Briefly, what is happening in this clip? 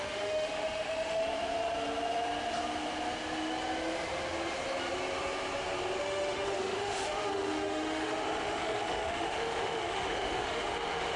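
Hankyu 8300 series electric train heard from inside the car as it pulls away.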